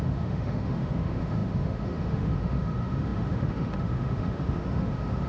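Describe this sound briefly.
Helicopter in flight heard from on board: a steady, loud drone of rotor and engine, with a few steady high tones running over it.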